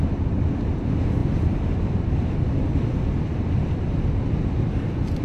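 Steady road and wind noise heard inside the cabin of a moving car at highway speed, a low even rumble.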